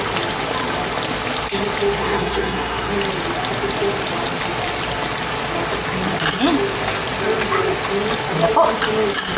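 Tilapia simmering in coconut milk in a nonstick frying pan, a steady bubbling sizzle. A metal spoon stirring and knocking against the pan gives a sharp click about one and a half seconds in and a few more knocks near the end.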